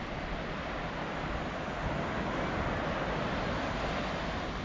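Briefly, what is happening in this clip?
Small waves breaking and washing up a sandy beach.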